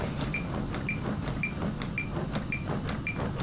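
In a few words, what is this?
CPR metronome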